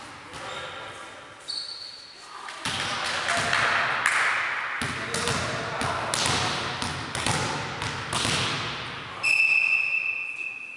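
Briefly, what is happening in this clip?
Volleyball play in an echoing sports hall: players' voices, ball bounces and knocks.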